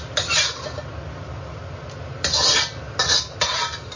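Metal chopsticks scraping and clinking against a ceramic plate in several short strokes, two near the start and two more after a pause of about two seconds.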